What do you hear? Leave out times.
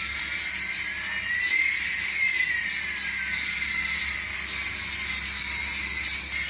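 Small battery-powered toys running: a steady high electric whine.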